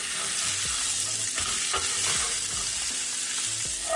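Bone-in ribeye steak sizzling steadily in its own rendered fat in a hot nonstick aluminum pan, with no oil added. A few light taps sound as silicone-tipped tongs lift the steak.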